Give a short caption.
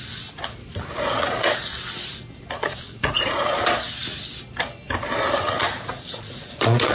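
A handheld tape-runner adhesive dispenser drawn along the edges of a paper frame in several short strokes, each a scratchy whirr with clicks as the tape is laid.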